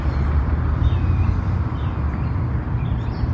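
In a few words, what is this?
bird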